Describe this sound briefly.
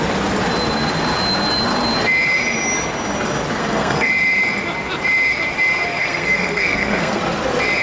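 London Transport RT-type double-decker bus moving slowly under engine.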